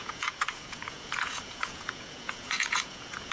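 Plastic Plarail toy train car being handled and turned over in the hands: irregular light plastic clicks and taps, a few of them in quick little clusters.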